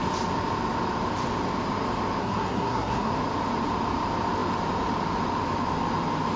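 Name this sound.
hum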